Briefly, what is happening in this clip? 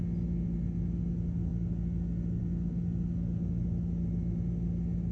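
Boeing 767-300ER's engines at takeoff and climb thrust, heard from inside the cabin over the wing: a loud, steady drone with a strong low hum over a deep rumble.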